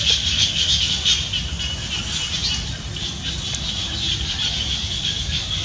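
Outdoor insect chorus: a high, fast-pulsing buzz that holds steady, louder for the first few seconds and then softer, over a low rumble.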